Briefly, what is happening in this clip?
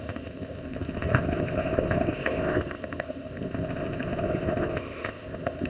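Scuba diver breathing through a regulator, heard underwater.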